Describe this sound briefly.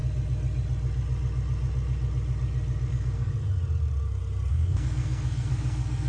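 2003 Mustang Cobra's supercharged 4.6-litre V8, warm, idling smoothly with its intake tube off, an even pulsing rumble.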